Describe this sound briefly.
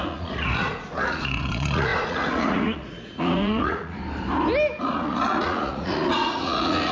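Pigs in concrete pens grunting continuously.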